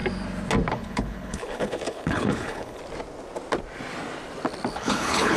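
Plywood cabinet door swung shut with a knock, then a scatter of sharp knocks and clicks as things are handled and set down, with a short rustle near the end.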